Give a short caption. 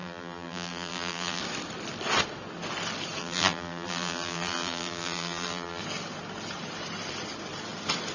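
Plastic packaging crinkling and rustling as it is handled, full of small sharp crackles with a few louder snaps.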